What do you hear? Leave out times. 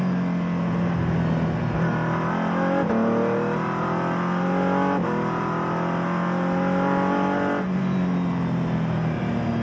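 Race car engine heard from inside the cockpit, climbing in pitch through the gears with sudden steps down at each upshift.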